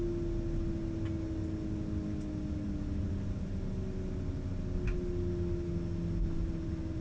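Rolls-Royce AE 3007 turbofan of an Embraer ERJ-135 winding down after shutdown, heard from inside the cabin: a steady whine sliding slowly down in pitch, with a second falling whine taking over about halfway, over a low rumble and a faint steady hum.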